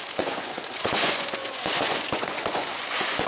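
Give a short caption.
Fireworks display.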